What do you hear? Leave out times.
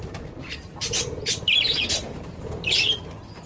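Small parrots, Fischer's lovebirds and a cockatiel, giving many quick, high chirps mixed with short clicks.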